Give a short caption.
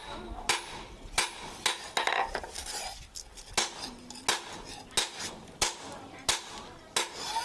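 Hand hammer striking a red-hot leaf-spring steel cleaver blade on a small steel anvil, hot-forging and shaping its tip.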